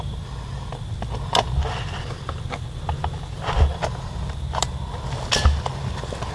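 A few scattered sharp clicks and snaps against a faint background, the loudest a little past halfway.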